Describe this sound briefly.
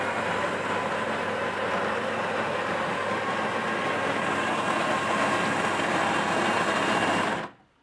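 The built-in grinder of a Jura Impressa C5 bean-to-cup coffee machine grinding coffee beans, the first step of brewing a cup. A couple of small clicks.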